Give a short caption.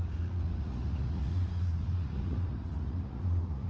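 A steady low rumble from a motor vehicle running nearby.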